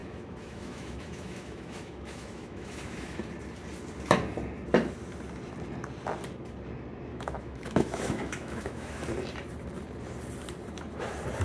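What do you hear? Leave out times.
Cardboard box lid and flap being handled and opened: low rustling and scraping with a few sharp clicks and knocks.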